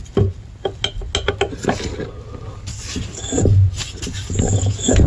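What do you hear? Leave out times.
Crankshaft of a 2002 Arctic Cat ZR 800 two-stroke engine being turned by hand in its main bearings in the split crankcase: a gritty rasping with irregular clicks and a few dull knocks. The inner main bearings are thought to be done, running rough rather than smooth.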